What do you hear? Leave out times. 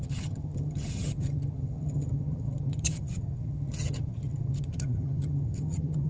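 Hands scraping and rummaging through loose, freshly dug soil and pulling arrowroot tubers and roots free.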